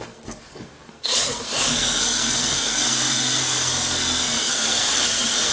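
Ridgid cordless drill starting up about a second in and running steadily, turning a 3.5-inch hole saw into a wooden board, with a steady high whine over the cutting noise.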